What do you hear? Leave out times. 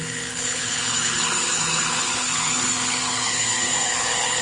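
Small electric radio-controlled helicopter, an Align T-Rex 250 SE, hovering: a steady high motor whine with the rotor's buzz, its tone swirling as the helicopter drifts about. A ticking heard from it is the canopy rattling, not a mechanical fault.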